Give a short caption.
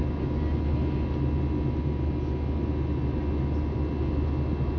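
Cabin noise of an Airbus A321 airliner climbing out after takeoff: its jet engines and the airflow make a deep, even rumble with a faint steady whine on top.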